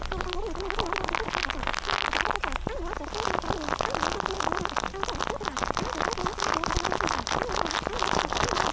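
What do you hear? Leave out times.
Dense crackling and pattering made of many small clicks over a steady hiss, like rain on a surface.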